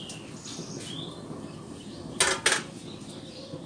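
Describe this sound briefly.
Metal steamer pot and its lid clanking as stuffed squid is loaded in for steaming.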